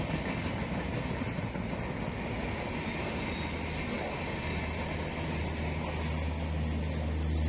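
Indian Railways LHB passenger coaches running past at speed, a steady rush of wheel and rail noise. A steady low hum builds over the last few seconds as the chevron-striped end car draws level, typical of an LHB end-on-generation power car's diesel generator.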